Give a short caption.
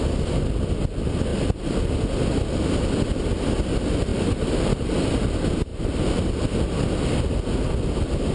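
Steady rush of wind and road noise on an exterior-mounted camera riding on a moving NSX sports car, with the car's mid-mounted V6 running underneath.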